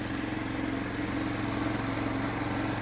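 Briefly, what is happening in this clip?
Honda gas engine of a pressure washer rig running loudly and steadily.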